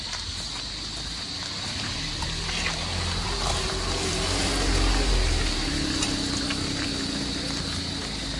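A Toyota Vios sedan drives up from behind at low speed and passes close by, its engine and tyres growing loudest about four and a half seconds in. It then runs on steadily just ahead.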